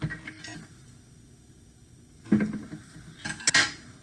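Adhesive tape pulled off its roll and torn: a short, sharp ripping near the end, after a few small handling clicks at the start.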